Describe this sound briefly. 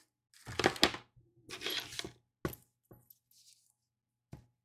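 Close-up handling of fabric zipper pouches and small objects on a desk: irregular rustling of cloth, zipper clicks and light knocks of items being set down.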